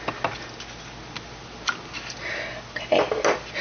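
A few light, sharp taps and clicks of a photopolymer stamp on its clear block being inked on an ink pad and pressed onto card stock, the loudest about two seconds in.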